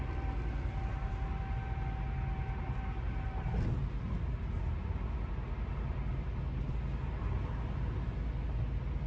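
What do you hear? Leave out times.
Steady low rumble inside the cabin of a 1992 Nissan Gloria Brougham at highway speed, engine and tyre noise together.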